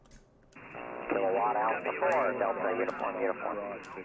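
A man's voice answering over a 40-metre single-sideband amateur radio receiver, narrow and tinny with atmospheric band noise under it, starting just under a second in after a brief quiet.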